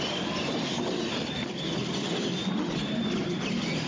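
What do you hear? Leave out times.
Two electric radio-controlled monster trucks racing, their motors and gears giving a high whine that rises and falls with the throttle over the hiss of tyres on a concrete floor. The whine starts suddenly as they launch.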